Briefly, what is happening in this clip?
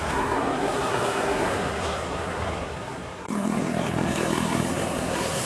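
Ship's engines running, mixed with harbour noise.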